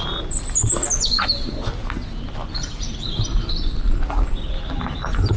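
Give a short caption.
Birds chirping and twittering in short, high phrases that step downward in pitch, several times over, with faint scattered clicks and knocks in between.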